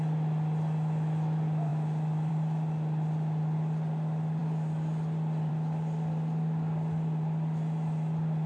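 Diesel pickup truck engine held at a steady, high rev, one loud unchanging drone, while its tires churn in deep mud.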